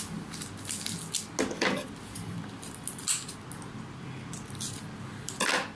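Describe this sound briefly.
A plastic pump bottle of body lotion and its plastic wrapping being handled: scattered clicks and crinkles of plastic.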